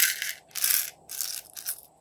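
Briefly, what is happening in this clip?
Close-up scraping of pressed eyeshadow out of a plastic makeup palette with a small metal spatula, a fast scratchy rasp in runs.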